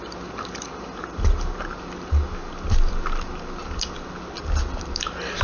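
A few soft, low thumps and faint clicks from small movements close to the microphone, over a faint steady hum.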